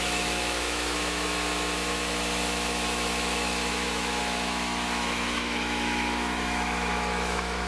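Velati Dick KL-300 knife and mincer-plate grinder running free: its electric motor and grinding wheels spin at a steady speed with no blade on them. The result is a constant hum with a few steady tones.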